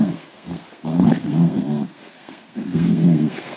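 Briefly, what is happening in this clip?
Small terrier play-growling at a hand hidden under a blanket.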